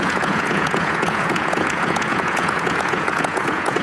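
Members of Parliament applauding: many hands clapping steadily.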